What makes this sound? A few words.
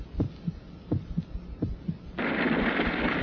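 soundtrack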